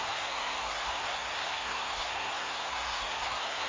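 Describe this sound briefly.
Rushing whitewater of a fast river rapid, a steady dense wash of water noise.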